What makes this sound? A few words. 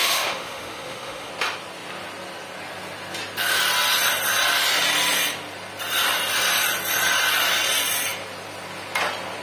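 wood lathe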